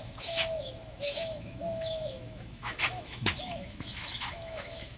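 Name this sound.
spray can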